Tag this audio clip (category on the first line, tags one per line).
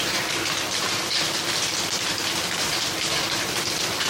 Soundscapes > Nature
weather
birds
rain